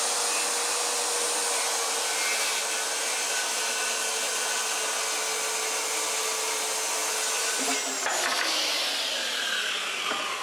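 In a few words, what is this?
circular saw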